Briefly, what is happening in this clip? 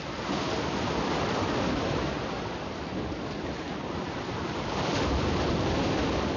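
Adriatic Sea waves washing onto the shore in a continuous, swelling and ebbing wash.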